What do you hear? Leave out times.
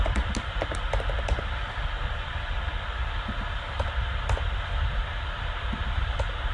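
Typing on a computer keyboard.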